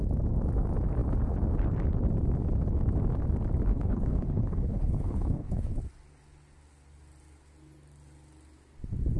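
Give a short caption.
Mondial Maxi Power 40 cm pedestal fan running.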